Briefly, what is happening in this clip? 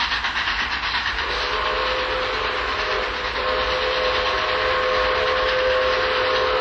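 Steam locomotive running, with rapid chuffing and hiss that grow louder.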